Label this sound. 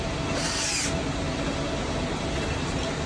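ambient noise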